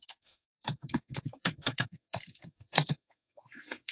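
Typing a short search query on a computer keyboard: a quick, uneven run of keystrokes with a brief pause about half a second in, stopping a little after three seconds.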